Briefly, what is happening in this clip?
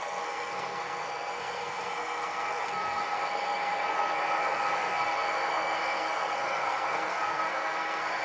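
HO scale model diesel locomotive running past at close range: a steady whir of its small electric motor and wheels on the track.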